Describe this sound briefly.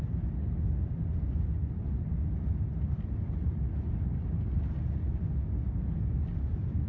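Jet airliner at take-off thrust heard from inside the cabin: a loud, steady, deep engine noise with rumbling and rattling from the runway roll.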